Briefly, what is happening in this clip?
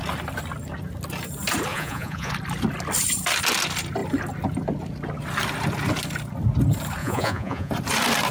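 A cast net being hauled out of a river into a small boat: water splashing and streaming off the net.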